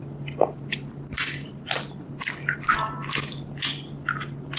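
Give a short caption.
Close-miked wet chewing and mouth clicks of a person eating grilled stingray and rice, many short smacks in an uneven rhythm.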